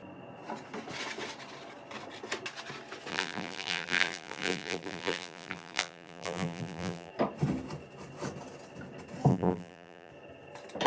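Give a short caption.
280-grit sandpaper rubbed by hand along a knife handle clamped in a vise.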